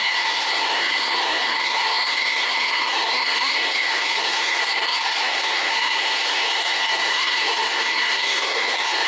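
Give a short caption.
A blower-type electric motor running steadily without a break, a high whine over a rush of air.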